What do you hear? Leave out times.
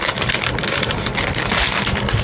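Packaging of a sticker mail order being opened by hand: irregular crinkling and crackling.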